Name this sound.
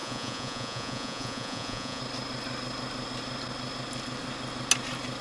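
machine hum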